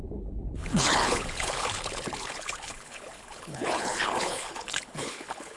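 Muffled underwater rumble for about the first second, then water splashing and trickling at the side of a wooden outrigger boat as a diver moves at the surface.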